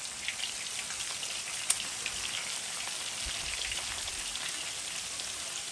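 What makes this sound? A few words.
frying fish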